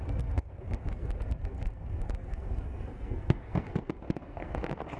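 Aerial firework shells bursting in quick, irregular succession: sharp cracks and bangs over a continuous low rumble, thickening into a dense crackle near the end.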